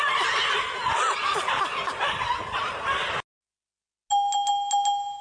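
Dogs yelping and whining over a noisy background, cut off abruptly about three seconds in. After a short silence, a bright chiming tune of single struck notes on glockenspiel-like mallet percussion begins.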